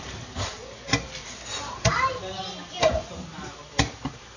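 Wooden spatulas stirring and tossing beef and vegetable chop suey in a wok, with sharp knocks against the pan roughly once a second over a faint sizzle.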